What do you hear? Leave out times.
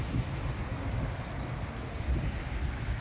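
Wind buffeting the microphone with a low rumble, over the hiss of car tyres on a wet road as an SUV drives past.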